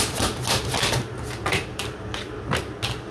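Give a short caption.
A deck of tarot cards being shuffled by hand.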